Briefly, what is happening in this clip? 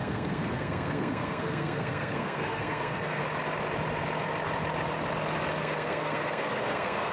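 Volvo FH 440 truck's six-cylinder diesel running at low revs as the rig drives slowly past, with road noise.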